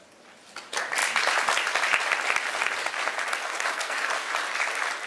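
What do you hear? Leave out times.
Audience applauding a speaker who has just been introduced.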